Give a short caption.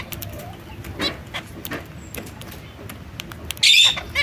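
Zebra finches feeding in a plastic seed tray: about a dozen short, irregular bursts of rustling and scratching as they pick and scatter seed, with quiet between.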